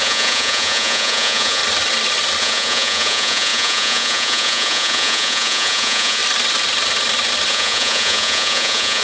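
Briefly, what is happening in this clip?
CNC milling machine taking a finishing pass on a clear plastic block with a small end mill: a steady motor whine over the hiss of the cut.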